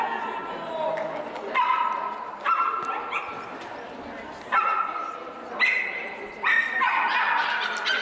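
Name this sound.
dog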